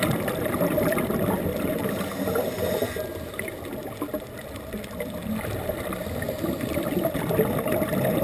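Muffled underwater noise on a scuba dive: a steady low rush with gurgling, swelling and easing every few seconds.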